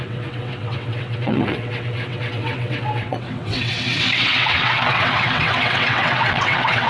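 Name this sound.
frying pan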